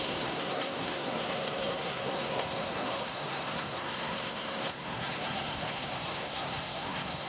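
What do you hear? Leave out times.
John Deere 7530 tractor's diesel engine running under load while pulling a John Deere 750A seed drill through the soil.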